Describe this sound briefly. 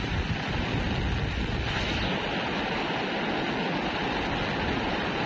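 Wind rushing over the microphone of a camera on a moving motorcycle, a steady noisy roar with traffic and road noise under it.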